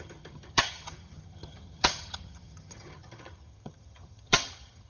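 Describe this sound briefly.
Manual hand staple gun firing staples through a paper-faced drywall corner trim into a drywall soffit, to pull down a flange that is kicking out.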